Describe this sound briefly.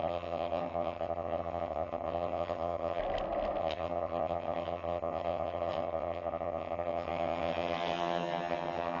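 Steady rushing wind and road noise picked up by a camera mounted on a moving bicycle, dull and even.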